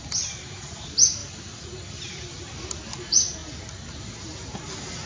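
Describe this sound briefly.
Bird chirping: short, high, sharp calls, four loud ones at uneven intervals and some fainter ones between, over a steady outdoor hiss.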